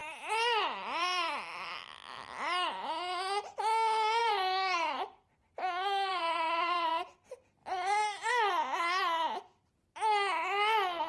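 Baby whining: about five stretches of wavering cries that rise and fall in pitch, with short pauses between them.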